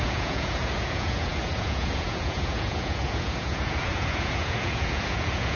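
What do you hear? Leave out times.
Insects in the woodland droning steadily on one unbroken high-pitched tone, over a faint outdoor hiss.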